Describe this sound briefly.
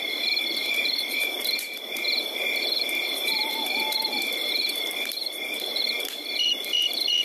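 A night chorus of chirping insects.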